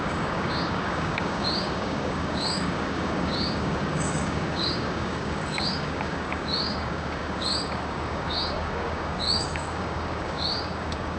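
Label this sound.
bird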